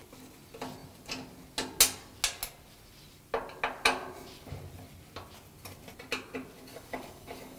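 Phillips screwdriver backing a screw out of a washer's sheet-metal top, with light, irregular metallic clicks and ticks.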